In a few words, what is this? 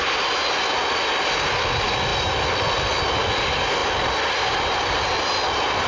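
jet engine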